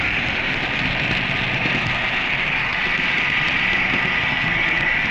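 Märklin model train running along the track, a steady rushing rattle of small wheels on rails with a thin motor whine that grows stronger about three seconds in.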